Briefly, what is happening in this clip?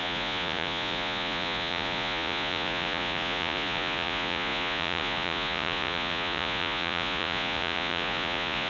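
Loud, steady rushing noise of airflow and propeller on the microphone of a camera fixed under a model plane's wing in flight, with a faint hum at times.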